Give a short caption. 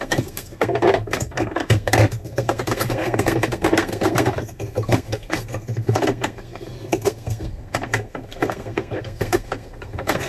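Irregular light plastic clicks and taps.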